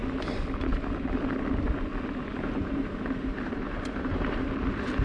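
Trek Fuel EX 5 full-suspension mountain bike rolling fast over a rough dirt trail: steady tyre and trail noise with rattles and a few small clicks, over wind rumble on the camera microphone and a steady hum underneath.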